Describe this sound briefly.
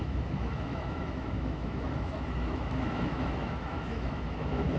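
JR Central 313 series electric multiple unit running along the line, heard from inside the car: a steady rumble of wheels on rails with a few light clicks and a faint steady high tone.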